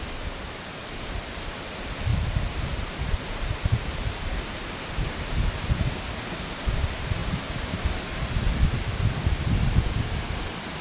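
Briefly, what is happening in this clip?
A waterfall about 30 metres high crashes into its plunge pool with a steady, loud rush of water.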